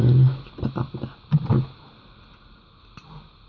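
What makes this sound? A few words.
human voice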